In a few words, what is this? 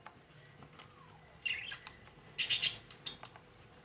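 budgie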